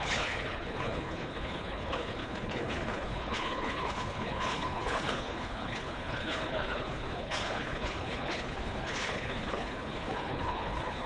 on a small staircase on the roof of the shopping mall, church bells, balkan orchestra in the pedestrian zone
the city, the country & me: september 27, 2013
Frankfurt, Germany, 27 September, 16:28